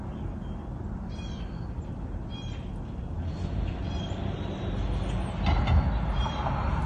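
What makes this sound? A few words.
animal call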